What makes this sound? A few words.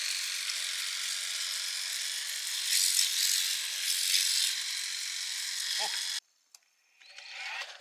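power tool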